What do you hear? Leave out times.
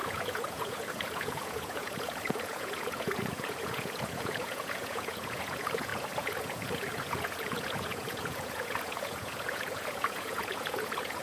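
Water flowing over a waterfall, a steady even rush.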